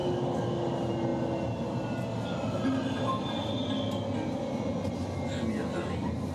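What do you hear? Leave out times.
Tram running along its track, heard from the driver's cab: a steady rolling rumble of wheels on rail.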